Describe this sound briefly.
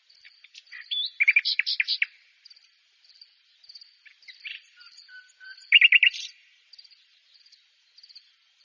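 Common nightingale singing.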